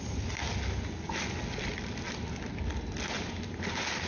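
Clear plastic bag around a new cordless vacuum being pulled and torn open by hand: several sharp crinkles and crackles of plastic film, the loudest after about three seconds.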